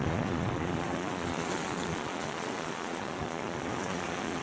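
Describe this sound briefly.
Harbour waterside ambience: a steady rush of wind and lapping water.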